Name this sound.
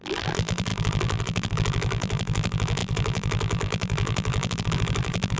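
diesel engine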